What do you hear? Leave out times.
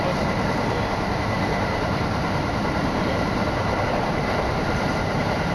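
Iwate Galaxy Railway electric local train running at speed, heard from inside the carriage: a steady, loud rumble of wheels on rail with a faint constant whine.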